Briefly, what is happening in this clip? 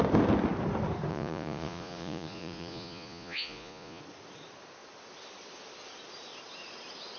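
Thunder.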